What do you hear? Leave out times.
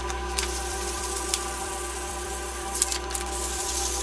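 Aluminium plate being wet-sanded by hand with sandpaper lubricated with WD-40: a steady wet scratching hiss as the paper is rubbed back and forth.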